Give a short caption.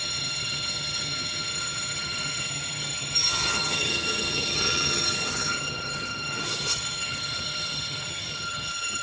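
Table saw running at full speed with a steady high whine, its blade tilted for 45° mitres, cutting through short wooden box sides several times on a mitre sled: each cut adds a brief noisy rasp over the whine.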